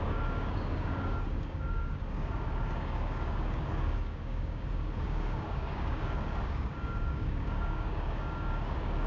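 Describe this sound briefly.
Semi truck's diesel engine running as the rig backs up.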